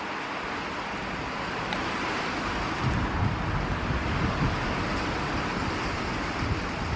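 Wind blowing across the microphone: a steady rushing noise, with low, uneven buffeting from about two and a half seconds in.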